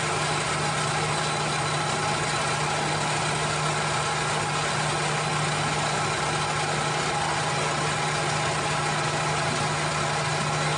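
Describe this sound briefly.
Metal lathe running steadily with a cast brake cylinder body spinning on its faceplate while a boring bar machines the bore. A constant low hum from the lathe's drive sits under an even cutting and machine noise.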